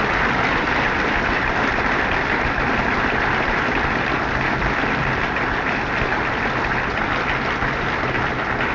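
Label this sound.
applause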